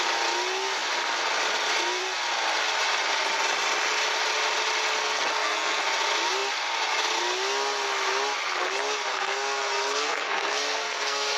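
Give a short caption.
Snowmobile engine running steadily under way.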